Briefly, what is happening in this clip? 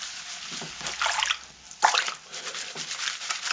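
Water sloshing and swishing in a gold pan as sluice concentrate is panned down, in uneven swirls with short pauses and a couple of sharper knocks.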